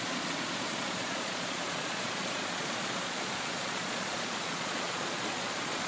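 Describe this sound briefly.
Small woodland waterfall and creek rapids, water spilling over rock ledges in a steady, even rush.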